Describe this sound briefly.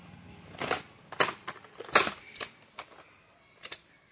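Hands handling a smartphone's cardboard retail box and its paper-board inserts: a run of short rustles, scrapes and knocks.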